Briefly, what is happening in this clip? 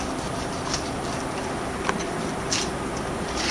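Kitchen knife shaving the belly bones off a Japanese sea bass fillet on a cutting board: faint scattered scrapes and small clicks over a steady background hiss.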